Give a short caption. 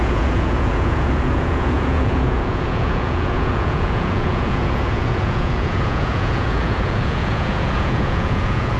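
Steady city street traffic.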